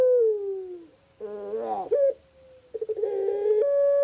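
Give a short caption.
Barbary dove (puter pelung, Streptopelia risoria) cooing over and over.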